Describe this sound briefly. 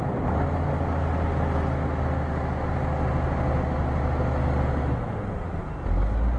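Bulldozer's diesel engine running with a steady low drone.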